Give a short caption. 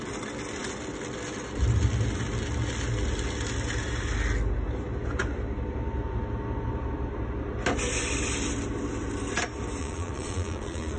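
Green coffee beans poured into the loading hopper of a ROEST sample roaster, a steady rushing rattle.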